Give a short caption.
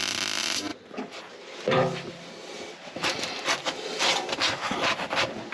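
Metal repair work on a broken steel excavator bucket.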